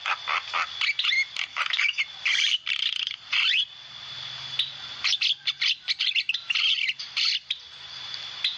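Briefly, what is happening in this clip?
Javan myna singing vigorously: bursts of rapid, scratchy chattering and squawking notes with short pauses between them, over a steady high-pitched tone.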